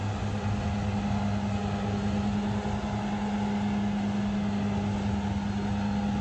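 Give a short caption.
Krone BiG M self-propelled mower running at a steady engine speed while mowing grass, a constant low hum.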